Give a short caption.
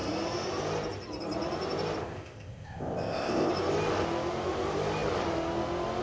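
Car doing a burnout at a drag strip start line: engine revved hard while the tyres spin to heat them before a launch. The revving comes in two long bursts.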